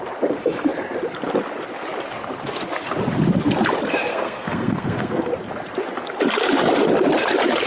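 Wind on the microphone and lapping water, then, from about three-quarters of the way in, louder splashing as a hooked false albacore splashes at the surface right beside the boat.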